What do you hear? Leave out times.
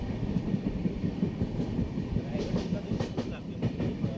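Train running on the rails with a steady rumble and a rhythmic clickety-clack of wheels over rail joints.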